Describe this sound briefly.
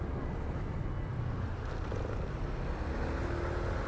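A Honda SH125i scooter's single-cylinder engine running steadily on the move, mixed with wind and road noise and the sound of surrounding city traffic.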